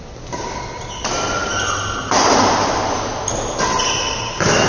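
Badminton rally: a racket strikes the shuttlecock about once a second, a sharp hit each time with a long echo from the hall, the loudest hit about two seconds in.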